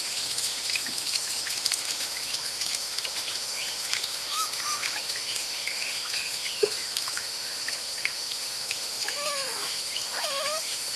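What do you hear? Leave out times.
Water pouring and trickling, full of small splashing clicks, over a steady high-pitched drone.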